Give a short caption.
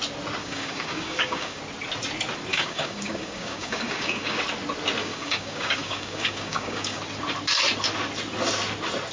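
Crisp pani puri shells cracking and crunching as they are broken open and eaten: an irregular run of small clicks and crackles, with a few louder cracks.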